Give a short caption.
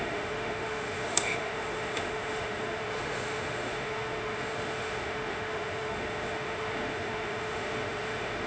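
Several sharp plastic clicks and knocks as an electric-car charging plug is pushed into a charging-point socket and seated.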